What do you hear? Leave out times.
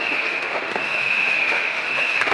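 New Year's fireworks and firecrackers going off in a dense, continuous crackle of pops and bangs. A high whistle slides slightly down in pitch over the crackle several times.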